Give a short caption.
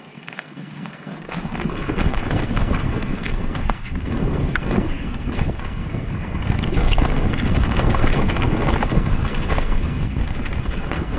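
Specialized Kenevo electric mountain bike descending a rough dirt trail at speed.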